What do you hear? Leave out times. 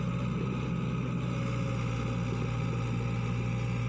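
Sany SY55C mini excavator's diesel engine running steadily as the machine digs a drainage ditch.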